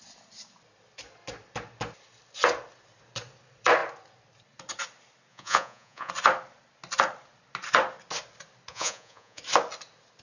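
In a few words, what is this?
kitchen knife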